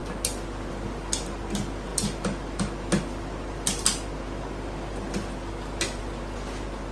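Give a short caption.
A crow pecking at a snack held in its foot.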